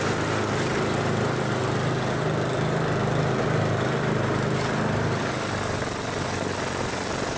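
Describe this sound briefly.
Ariens snowblower engine running steadily as the machine clears and throws snow.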